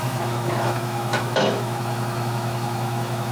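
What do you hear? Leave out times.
Light metal clicks and knocks over a steady kitchen hum as a multi-bladed steel cutter is set into rice-cake flour in a steel tray.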